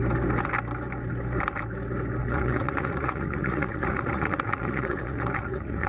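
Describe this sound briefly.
Polaris RZR side-by-side's engine running as it drives over a rough dirt trail.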